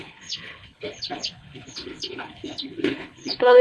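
Chickens peeping: a run of short, high calls, each sliding downward, about three a second.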